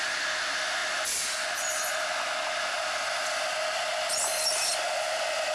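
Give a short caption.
Narrow-gauge diesel locomotive running past with a train of goods wagons: a steady engine-and-wheel noise under a hiss, with three short bursts of high-pitched rail noise along the way.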